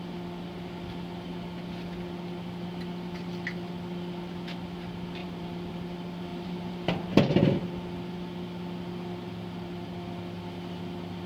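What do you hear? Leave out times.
Steady electrical hum of a Lincoln AC-225 stick welder powered up with no arc struck, together with the 12-volt-to-220-volt power inverter feeding it from batteries.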